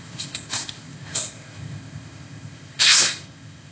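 Tailor's scissors snipping through silk cloth a few times in the first second and a half, then a louder swish of the cloth being gathered up about three seconds in, over a steady low hum.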